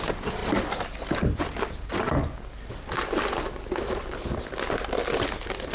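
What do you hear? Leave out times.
Sheets of washi printing paper being handled and turned over one by one from a stack, rustling and crinkling, with a few sharper paper snaps and taps.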